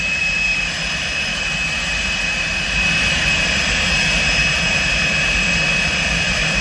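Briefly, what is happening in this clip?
Motorlet M701C-500 centrifugal-flow turbojet running steadily on a test stand: a high steady whine over the rush of the exhaust.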